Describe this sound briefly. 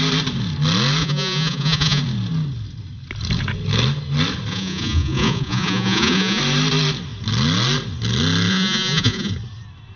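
Rock bouncer buggy engine revved hard over and over.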